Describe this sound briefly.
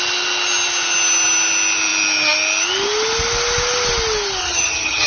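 Dremel rotary tool with a cut-off wheel running at high speed, a steady whine whose pitch sags several times as the wheel bites into the metal connecting strips on a lithium-ion battery pack's cells.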